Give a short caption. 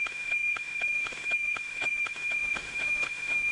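NOAA 19 APT weather-satellite signal, FM-demodulated from a software-defined radio.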